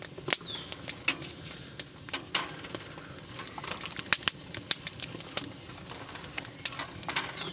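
Cooking over a campfire: irregular sharp crackles and pops of bacon fat spattering in a frying pan, with the wood fire crackling.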